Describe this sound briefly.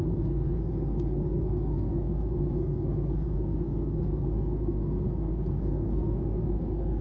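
Steady in-cabin drone of a Boeing 737-800 in flight: its CFM56 turbofan engines and the airflow past the fuselage make a constant low rumble and hum.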